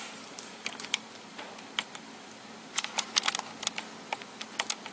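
Irregular light clicks and taps, a dozen or more, bunched most thickly about three seconds in, over a steady low room hum.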